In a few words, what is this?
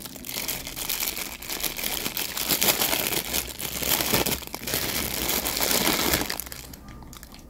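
plastic bag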